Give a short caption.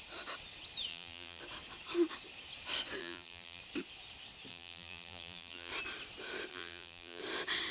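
Crickets chirping in a steady, fast pulsing trill, with occasional brief knocks and rustles over it.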